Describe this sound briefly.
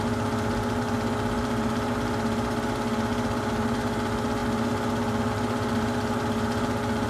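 Steady, unchanging motor hum and whir of a Super 8 film projector running.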